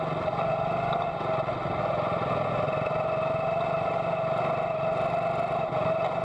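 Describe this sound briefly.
Quarter midget's single-cylinder Honda racing engine running hard at high revs.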